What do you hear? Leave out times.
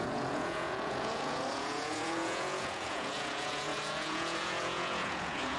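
A 2018 Chevrolet Camaro and a 1970s Lincoln accelerating hard side by side down a drag strip at full throttle.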